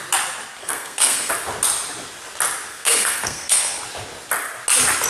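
Table tennis ball being hit back and forth in a rally: sharp, irregular clicks of ball on bat and ball on table, a few every second, each with a short echo off the hall walls, with more ball clicks from other tables mixed in.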